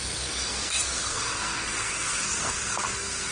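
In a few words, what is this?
frying pan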